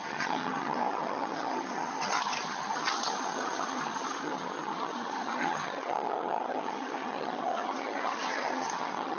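Clothing rubbing against a body-worn camera's microphone as it presses on a man's shirt during a pat-down: a steady, muffled scraping rustle.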